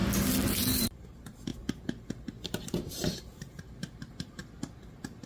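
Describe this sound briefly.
Shop ambience with a steady low hum that cuts off abruptly.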